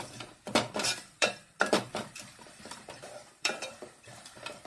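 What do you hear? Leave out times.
Wooden spatula stirring rice flakes in hot jaggery syrup in an aluminium pot, scraping and knocking against the pot in quick, irregular strokes over a light sizzle.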